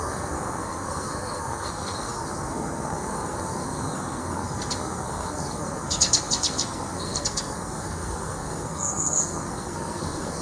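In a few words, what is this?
sparrow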